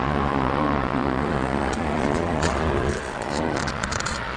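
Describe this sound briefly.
Street traffic: cars and vans driving past one after another, each rising and fading as it goes by over a steady low engine hum.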